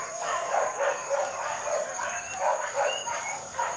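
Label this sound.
dog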